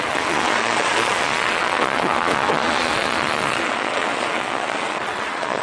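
Steady rushing outdoor background noise, with no single distinct event standing out.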